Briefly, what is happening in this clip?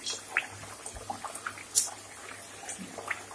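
Hot oil sizzling faintly in a steel kadhai as discs of mathri dough deep-fry, with scattered crackles and pops.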